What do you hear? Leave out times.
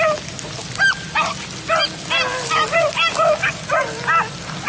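Several hounds baying on a rabbit's trail.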